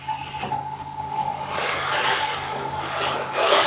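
A small plywood block slid by hand across a table saw's tabletop, rubbing and swishing twice, the second time louder, over a faint steady low hum.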